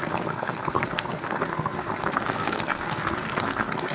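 A pot of coconut-milk curry with cassava leaves bubbling at a simmer: a steady, dense crackle of bursting bubbles.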